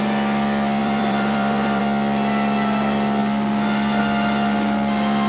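Ship's horn sounding one long, unbroken blast, a steady chord of several tones.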